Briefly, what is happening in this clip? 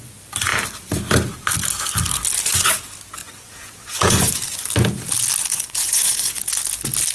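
Hands handling a cardboard box, packaging and flashlight accessories.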